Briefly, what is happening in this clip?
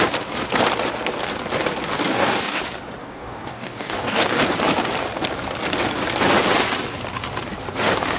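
Gloved hands scooping, spreading and pressing loose potting soil in a pot: an irregular, continuous rustling and crunching of soil, with short pauses. The soil is fresh potting mix being added to cover a repotted plant's roots.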